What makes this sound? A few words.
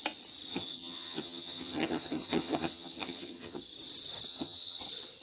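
cricket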